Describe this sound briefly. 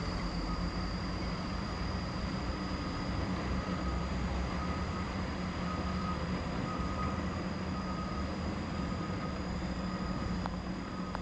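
Diesel dump trucks and heavy earthmoving machinery running together in a steady low rumble.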